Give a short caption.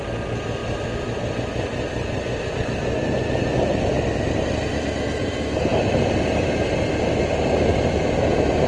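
Motorcycle engine running under way with wind and road noise.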